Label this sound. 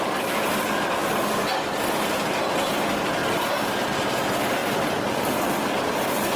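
machine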